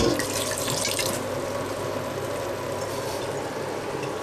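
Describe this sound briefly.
A pan of beef sauce cooking with white wine just added: a steady liquid hiss over a faint hum.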